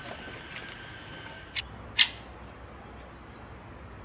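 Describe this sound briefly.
Great spotted woodpecker at a hanging seed feeder.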